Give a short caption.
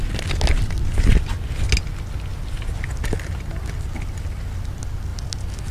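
Pet rats moving about on artificial grass: light scratching and patter with scattered sharp clicks, and a few louder knocks.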